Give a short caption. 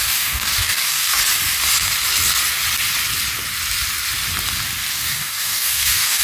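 Water spinach sizzling as it fries in a small wok over a wood fire, with a steady hiss and occasional light taps as it is stirred with a metal spatula.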